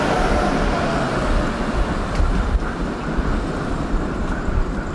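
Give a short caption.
Tram running on its rails.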